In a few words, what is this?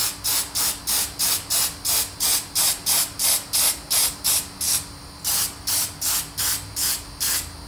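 spray can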